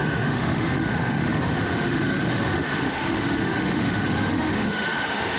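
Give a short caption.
Shockwave jet truck's three jet engines firing on afterburner.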